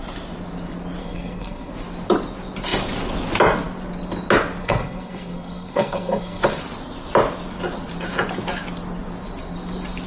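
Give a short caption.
Metal fork clinking and scraping against a stainless steel tray while pork chops are turned in their marinade.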